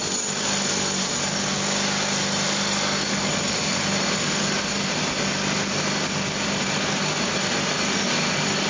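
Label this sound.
machine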